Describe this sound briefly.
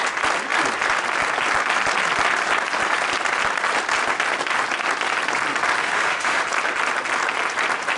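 Audience applauding, a loud, dense and steady clatter of many hands clapping.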